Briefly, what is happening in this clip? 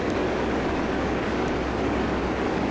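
A New York City subway shuttle train of R62A cars approaching along the platform track out of the tunnel: a steady rumble of wheels on rail that grows slightly louder as it draws near.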